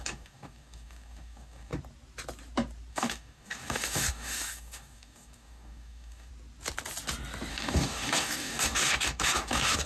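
Paper being handled and torn by hand: faint scattered crinkles and taps, then a denser crackling rustle of paper from about seven seconds in.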